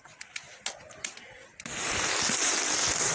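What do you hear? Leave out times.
Sliced onions frying in hot oil in a plov kazan.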